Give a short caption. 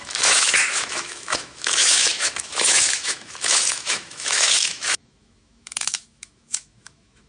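Hands working slime and clay in a run of short clips. First a dried, cracked crust is broken off soft clay with small crunches.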